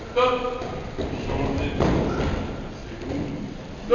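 Young pupils' voices calling out briefly in a reverberant room, with a thump about two seconds in.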